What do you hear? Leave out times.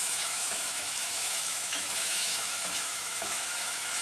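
Chopped onion sizzling in hot olive oil in a stainless steel pot as it softens, stirred with a wooden spoon.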